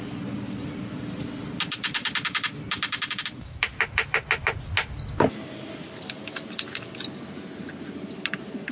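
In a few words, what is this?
mallet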